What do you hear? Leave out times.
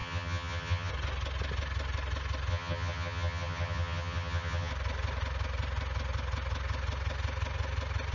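Diesel engine of an International Harvester 785 tractor running as the tractor drives along a track toward the listener.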